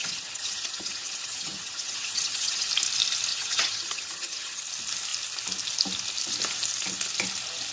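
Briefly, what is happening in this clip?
Chopped onions sizzling as they hit hot oil in a wok.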